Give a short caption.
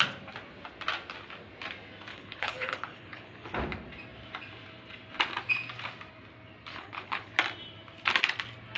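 Clear plastic cup clattering and skidding across a tile floor as kittens bat it around: irregular sharp clicks and knocks.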